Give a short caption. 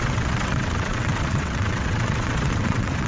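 Helicopter noise heard from on board.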